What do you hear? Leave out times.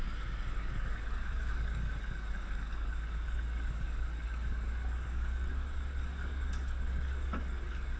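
Vintage Dodge Power Wagon truck driving a farm trail: a steady low engine and drivetrain rumble.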